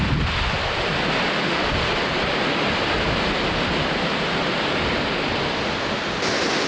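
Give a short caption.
Sea surf washing and breaking on the rocks below a cliff, a steady rushing noise.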